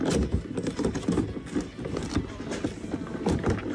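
Clear plastic seed-starting tray and humidity dome being handled and moved, giving scattered light knocks, clicks and rattles of hard plastic. One sharper knock comes just after the start and a few more near the end.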